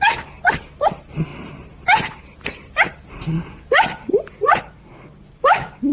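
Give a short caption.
A dog yipping and whimpering in its sleep: short, high calls that drop sharply in pitch, coming in quick runs of two or three.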